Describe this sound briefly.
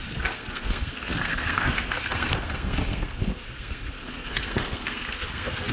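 Wind buffeting the camera microphone on a Trek Remedy 9.8 full-suspension mountain bike riding fast down a rocky dirt trail, a heavy rumble that rises and falls with speed. Tyres roll over dirt and stones, with frequent sharp knocks and rattles from the bike.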